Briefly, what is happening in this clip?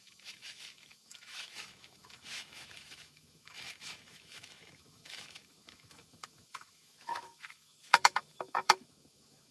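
Hands sweeping and scooping chopped shreds across a plastic tarp, a series of short rustling scrapes.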